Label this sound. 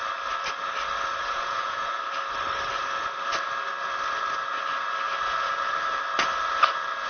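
gunstock handling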